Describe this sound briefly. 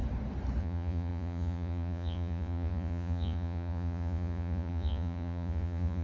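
Steady low rumble of an idling engine.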